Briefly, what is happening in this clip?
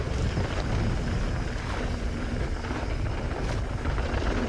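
Wind rushing over an action camera's microphone as a mountain bike rides fast down dirt singletrack, with the rumble of knobby tyres on the dirt and occasional rattles from the bike.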